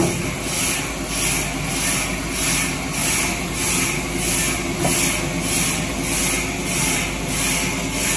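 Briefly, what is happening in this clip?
Large vertical band saw running and cutting through timber, a steady hum.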